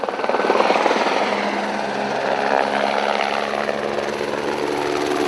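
Helicopter flying low and close overhead: a rapid, even rotor beat over a noisy rush, with steady engine tones running through it.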